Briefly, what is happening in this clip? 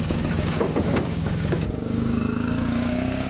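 Auto-rickshaw engine clattering.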